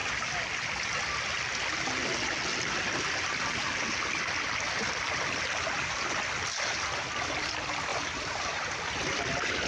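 Steady hiss of running water, with a sharp knock about seven seconds in and a smaller one near the end.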